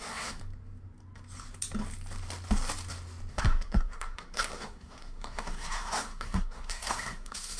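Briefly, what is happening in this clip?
Plastic wrappers of hockey trading-card packs being torn open and crumpled by hand: irregular ripping and crinkling.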